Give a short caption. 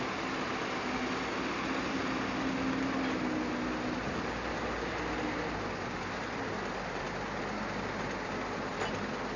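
Caterpillar 320D excavator's diesel engine running under work over the steady rush of a rocky river's rapids.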